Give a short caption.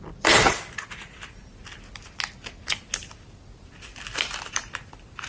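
A filled rubber balloon stress ball squeezed and kneaded in the hands, its rubber rubbing and crinkling in bursts.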